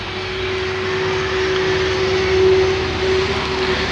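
Steady mechanical drone with a constant hum, growing a little louder toward the middle and then easing off slightly.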